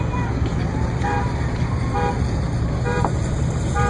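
Steady engine and road noise heard inside a vehicle's cab as it drives slowly. Four short, steady-pitched tones sound over it, about a second apart.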